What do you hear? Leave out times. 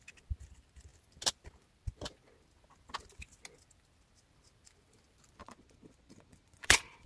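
Sparse, faint clicks and taps of hands handling a small plastic-framed FPV drone while taking it apart, with a few sharper clicks of parts and connectors coming loose.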